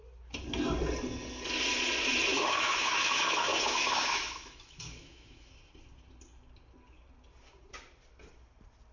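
1999 American Standard Neolo toilet flushing through its flushometer valve. A loud rush of water starts about half a second in and cuts off sharply about four seconds later, leaving a low trickle.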